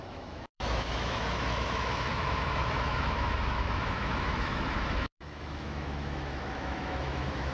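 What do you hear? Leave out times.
Outdoor town ambience: a steady rushing noise with no distinct events, heard in three clips that each cut off abruptly.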